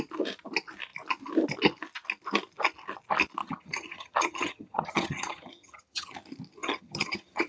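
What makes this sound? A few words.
chewing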